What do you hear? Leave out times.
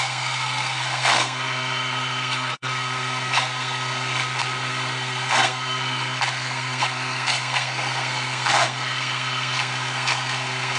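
A Thermomix TM6 runs at its top blending speed (speed 9), pureeing hot cooked vegetables into stock paste. The motor hums steadily and loudly.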